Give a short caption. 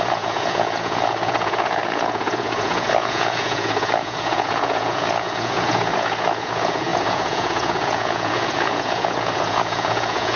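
Mil Mi-8/Mi-17-family twin-turbine transport helicopter hovering low, its main rotor beating steadily over a continuous high turbine whine.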